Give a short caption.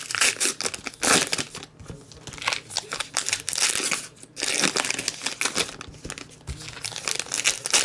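2019 Topps Heritage baseball card pack wrappers being torn open and crinkled by hand, in repeated bursts of crackling separated by short pauses.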